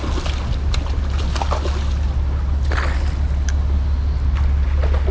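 Steady low rumble with water sloshing and splashing as a hooked fish thrashes at the surface beside a small boat, with a few faint clicks.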